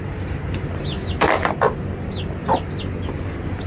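Chickens feeding: chicks peeping over and over in short high falling notes, with a few short low clucks from the adult birds, the loudest about one and a half seconds in.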